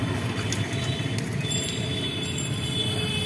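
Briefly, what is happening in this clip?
A steady low rumble of vehicle noise.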